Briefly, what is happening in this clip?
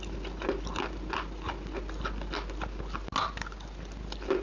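Close-miked biting and chewing of a crumbly white food.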